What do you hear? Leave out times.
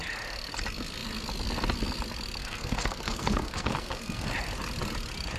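Mountain bike riding fast down a dirt trail: continuous rumbling tyre noise, with frequent rattles and knocks as the bike runs over bumps.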